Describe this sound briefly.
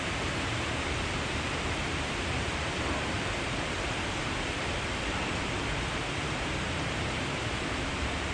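Steady hiss of rain on the shop's metal roof, even and unbroken throughout.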